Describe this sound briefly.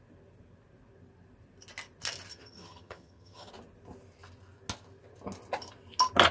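Small hard 3D-printed plastic parts being handled and set down: a click as a piece is placed.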